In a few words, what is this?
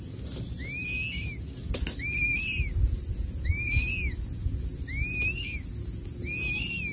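eagle chick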